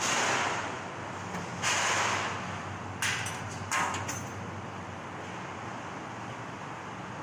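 CNC laser cutting machine running with a steady mechanical hum, broken by two short hissing blasts of under a second each near the start, then two sharp clicks.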